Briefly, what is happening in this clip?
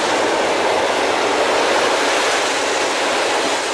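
Passenger train hauled by an EP07 electric locomotive passing close by.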